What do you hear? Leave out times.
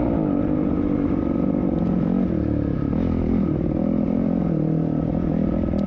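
Dirt bike engine running under constant throttle changes, its pitch rising and falling again and again as the bike is ridden along a rough trail.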